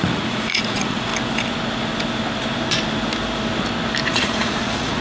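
Steady background mechanical hum, with a few faint clicks and taps.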